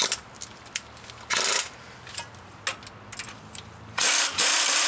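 Pneumatic air tool working on the steering knuckle of a 2002 Ford F-350 front axle, used to break the knuckle's ball joints loose. It comes in two short bursts, then runs in a longer loud spell from about four seconds in.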